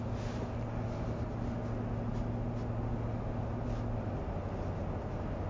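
Ram pickup's 5.7 Hemi V8 engine and road noise heard inside the cab while driving, a steady drone that drops slightly in pitch about three and a half seconds in. A short loud burst of noise comes right at the start.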